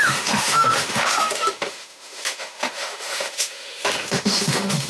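Cardboard packaging being handled: a small box and a flat cardboard sheet sliding, tapping and scraping on a large shipping box, with sharp knocks and a rustle of box flaps toward the end. A few thin, high, whistle-like tones sound in the first two seconds.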